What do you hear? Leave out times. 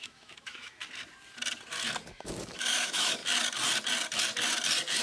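A flat hand file rasping in quick strokes across a cast brass collar held in a vise. After a short pause, a strip of sandpaper is pulled fast and evenly back and forth around a steel blade, polishing it.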